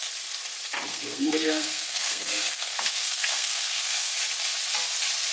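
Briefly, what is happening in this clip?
Browned diced beef and freshly added chopped onion sizzling in a hot nonstick pan.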